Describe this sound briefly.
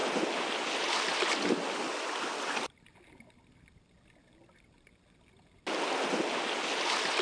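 Wind and water rushing past a sailing yacht's hull as it sails, with wind buffeting the microphone.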